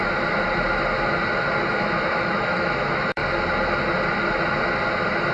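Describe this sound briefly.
A dryer running steadily: an even rush of air mixed with the steady hum and whine of its motor.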